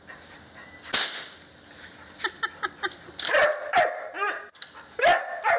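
Yellow Labrador barking in short sharp barks, a cluster about three and a half seconds in and another near the end. A single sharp crack comes about half a second in, before the barking.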